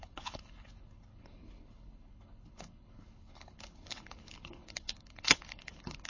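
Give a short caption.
Trading cards being handled with scattered light clicks and taps.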